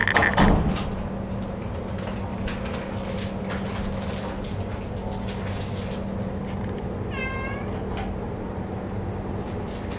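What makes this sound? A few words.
cat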